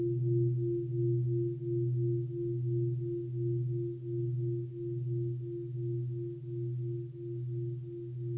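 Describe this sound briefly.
A meditation singing bowl ringing out after being struck, its two tones wobbling in slow, even pulses as they gradually fade.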